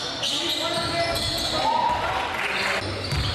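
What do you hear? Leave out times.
Live basketball game sound in a gymnasium: the ball bouncing on the hardwood court and players calling out, all echoing in the hall.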